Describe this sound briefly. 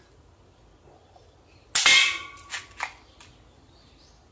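Sanei Walther P38 spring-air toy pistol firing tsuzumi bullets.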